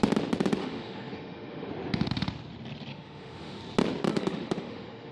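Aerial fireworks shells bursting in the sky: three volleys of sharp bangs and crackles, about two seconds apart.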